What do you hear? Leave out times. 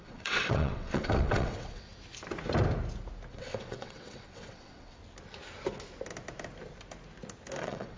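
A car battery being worked loose and lifted out of its tray.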